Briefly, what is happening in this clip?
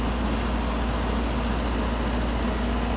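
Engine running steadily: a constant low rumble with a steady hum over it, with no change for the whole stretch.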